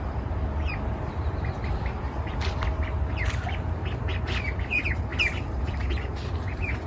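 Month-old ducklings peeping: short, high chirps, a few early and then many in quick succession through the second half.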